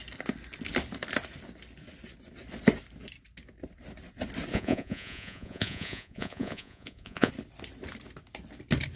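Toy packaging being handled and opened: crinkling and tearing rustles with scattered small clicks and knocks, and one sharp click about two and a half seconds in.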